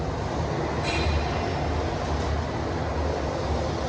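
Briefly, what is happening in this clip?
Steady low rumble with an even hiss over it, the background din of a large open workshop; no welding arc is running.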